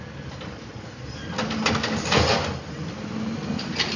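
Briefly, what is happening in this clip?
Peterbilt 320 automated side-loader garbage truck's diesel engine revving up and settling back again and again as its arm lifts and empties recycling carts. Several sharp bangs and hisses come in between.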